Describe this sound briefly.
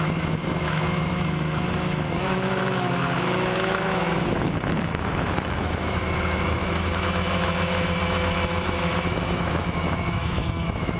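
A multirotor drone's electric motors and propellers whirring loudly and steadily, their pitch shifting up and down as the craft manoeuvres.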